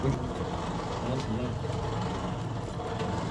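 Hand-cranked forge blower, a wheel driving a fan, whirring steadily and forcing air into the forge fire used to melt brass.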